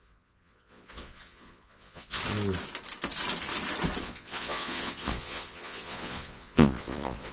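Rustling and crunching among clutter and plastic bags, with scattered clicks and one sharp knock about six and a half seconds in.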